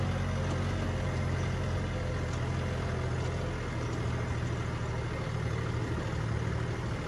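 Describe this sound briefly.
John Deere tractor's diesel engine running steadily under load while pulling two disc harrows through tilled soil.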